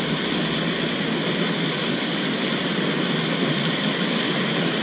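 Steady, unchanging rushing noise of water from a lake fountain spraying.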